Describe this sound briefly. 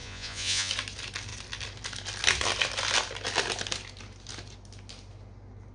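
Foil trading-card booster pack wrapper crinkling in the hands as the pack is opened.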